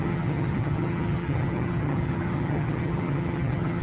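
Steady low hum with a faint steady mid-pitched tone over light hiss: background room noise.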